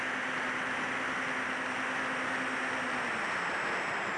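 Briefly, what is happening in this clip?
Steady rush of air over an electric RC plane in flight, heard from its onboard camera, with the hum of the HEEWING T2 Cruza VTOL's electric motor and propeller.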